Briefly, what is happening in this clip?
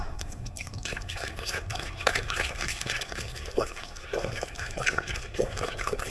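Engine coolant poured from a plastic jug into a spill-free radiator funnel, splashing and trickling steadily.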